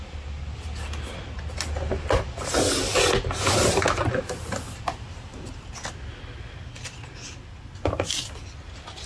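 A sharp click about two seconds in, then the blade head of a slide paper trimmer pulled along its rail for about two seconds, slicing through a strip of patterned paper. Light paper handling with small taps and rustles follows.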